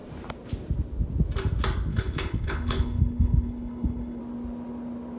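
Home Decorators Collection Palm Cove ceiling fan running with a steady low motor hum, broken about half a second in by rattling and knocking and then a quick run of about six sharp, evenly spaced clicks.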